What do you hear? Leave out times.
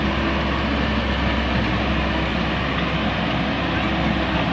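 Mini excavator's diesel engine running steadily.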